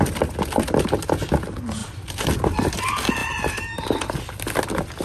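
A rooster crows once, a held call of about a second starting about two and a half seconds in, over repeated rustling and clicking.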